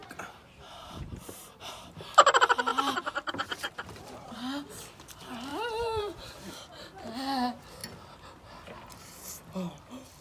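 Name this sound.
human voice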